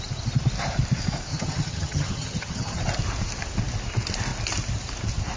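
Hereford cattle trotting and running over soft pasture ground, their hooves making an irregular patter of low thuds, with a few sharp cracks near the end.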